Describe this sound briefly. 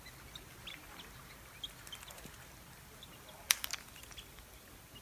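Herring gull pecking and tugging at a clam on a rock.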